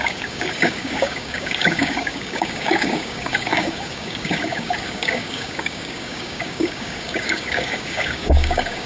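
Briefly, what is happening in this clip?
Muffled underwater sound picked up by a submerged GoPro.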